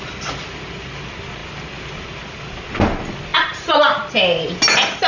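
Steady low background noise, then a single sharp knock about two and a half seconds in, followed by a woman's voice for the last two seconds.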